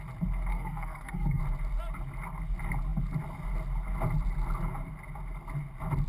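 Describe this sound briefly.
Water rushing and splashing past the hull and outrigger float of a racing outrigger canoe under way, with paddles digging in. Wind buffets the microphone with a steady low rumble.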